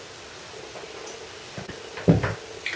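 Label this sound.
curling wand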